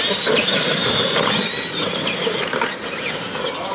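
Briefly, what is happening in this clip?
Clod Buster-style RC monster trucks racing on dirt: the high whine of their electric motors and gearboxes rising and falling with the throttle, over the hiss of tyres on loose dirt. Several sharp knocks and clatters as the trucks hit and land off the ramps.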